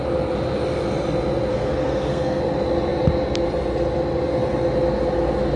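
Strong dust-storm wind of around 50 to 60 miles an hour, a steady low rumble with a constant hum under it, and a single sharp thump about three seconds in.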